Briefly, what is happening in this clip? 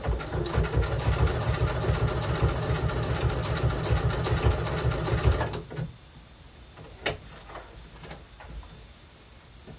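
Electric sewing machine stitching down an appliqué in blanket stitch on a terry towel.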